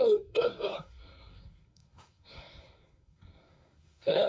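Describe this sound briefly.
A child's short wordless vocal noises, in two bursts.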